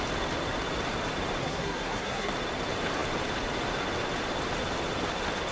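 Steady rain hiss of a thunderstorm ambience track, even throughout with no thunder claps, with a faint steady high tone running through it.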